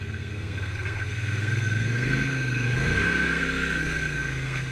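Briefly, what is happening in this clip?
Quad (ATV) engine running steadily as it is ridden at low speed.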